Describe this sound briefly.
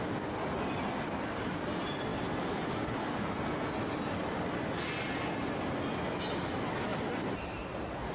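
Steady din of a robotic car-body assembly line: a dense machinery noise with scattered clicks and clanks.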